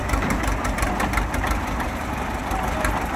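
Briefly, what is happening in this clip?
Diesel engine of a ChTZ T-100M crawler bulldozer running steadily as the machine drives along on its tracks.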